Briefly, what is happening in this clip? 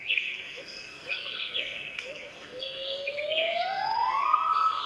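Gibbon calling.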